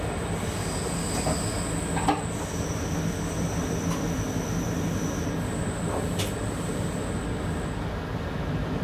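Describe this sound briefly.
A diesel train running, heard from the driver's cab.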